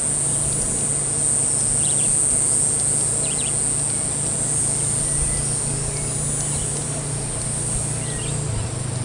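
Lakeside ambience: a steady high-pitched insect drone, a few short bird chirps scattered through, and a low steady hum underneath.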